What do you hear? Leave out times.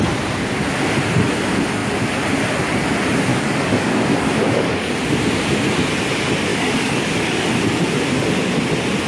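Indian Railways passenger train coaches running through floodwater covering the tracks, with a steady, loud rush of churning and spraying water.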